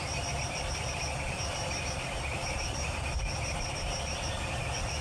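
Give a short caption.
Forest chorus: a high, rapid pulsing chirp repeating in long runs with short breaks, over a steady buzz of calling insects and a low rumble, with a few faint knocks.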